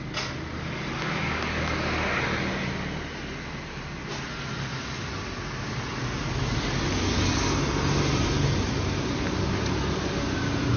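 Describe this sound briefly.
Stainless-steel double-cone coffee powder mixer running: its electric motor and drive hum steadily as the cone turns, growing a little louder.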